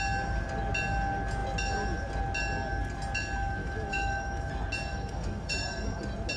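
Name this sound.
bell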